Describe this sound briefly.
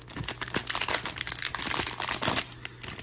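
Plastic wrapper of a Topps Heritage baseball card pack crinkling as it is pulled open and handled.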